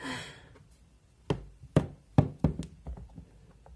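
A short breathy sigh, then a quick run of about half a dozen sharp taps and knocks over a second and a half, with fainter ticks after them: hard plastic pony figures being walked and set down on a plastic toy castle playset.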